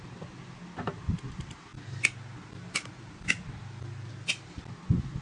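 Small hand tools, a wire cutter and pliers, snipping and gripping a tiny piece of thin sheet metal: four sharp, slightly ringing metallic clicks in the second half, over a low steady hum.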